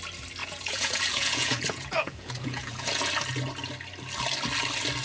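Gray water from a campervan's sink tank rushing out of a ribbed drain hose into a dump-station drain, easing briefly about four seconds in.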